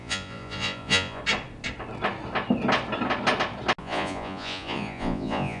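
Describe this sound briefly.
Bolts and a steel air-spring mounting bracket clinking, knocking and scraping against a truck's frame as they are fitted by hand.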